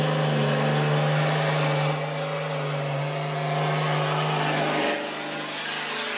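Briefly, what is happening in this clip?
Dodge Ram Cummins turbo-diesel pickup at full throttle, dragging a weight-transfer pulling sled.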